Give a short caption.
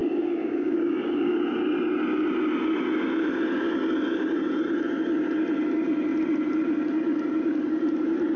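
G-scale battery-powered model diesel locomotives, a Southern Pacific SD-45 with Cotton Belt GP-40s, running past close by with a loud, steady drone.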